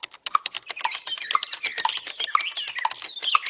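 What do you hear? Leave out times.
Rapid computer keyboard typing.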